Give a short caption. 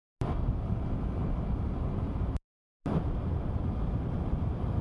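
Wind buffeting the microphone and road noise from a motorcycle ridden at highway speed.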